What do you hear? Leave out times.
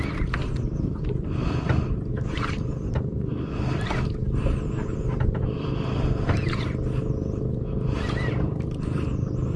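Angler cranking a conventional jigging reel against a strong hooked fish.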